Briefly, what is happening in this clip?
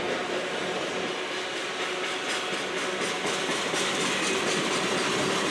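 Manifest freight train cars (autoracks, boxcars and a tank car) rolling past on steel wheels, clacking steadily over the rail joints.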